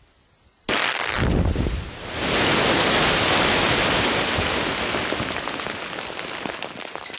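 Quarry blast: the explosive charges in the drilled holes go off with a sudden deep boom about half a second in. A long rush of noise from broken rock and debris follows and slowly fades, with scattered clicks of stones landing near the end.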